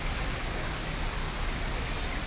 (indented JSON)
{
  "title": "湯圍溝溫泉公園, Jiaosi Township - in Hot Springs Park",
  "date": "2014-07-21 19:18:00",
  "description": "in Hot Springs Park, Frogs sound\nSony PCM D50+ Soundman OKM II",
  "latitude": "24.83",
  "longitude": "121.77",
  "altitude": "15",
  "timezone": "Asia/Taipei"
}